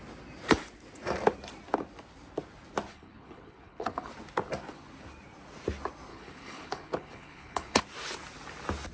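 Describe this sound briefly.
Irregular sharp clicks and knocks as rubber-and-steel-coil Yaktrax ice cleats are stretched and snapped onto rubber boots.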